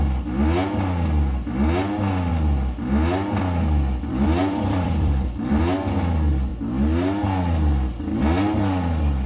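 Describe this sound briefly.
Motorcycle engine running steadily.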